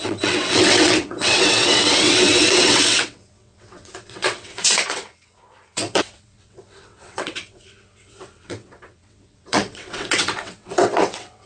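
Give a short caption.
A washing machine's plastic drum sensor being unscrewed with a stubby screwdriver and worked loose by hand: a string of sharp clicks and knocks.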